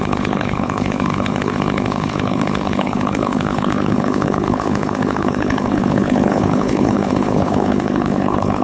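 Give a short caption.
Echo 330 EVL two-stroke chainsaw engine running steadily at an unchanging speed.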